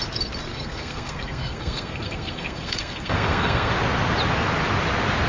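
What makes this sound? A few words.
ambience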